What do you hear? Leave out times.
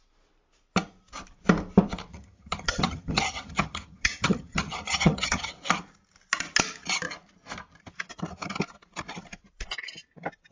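Metal clinking, knocking and scraping as hand tools work on an electric water pump's metal parts to take it apart.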